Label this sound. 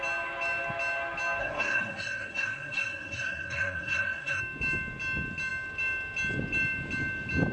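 freight train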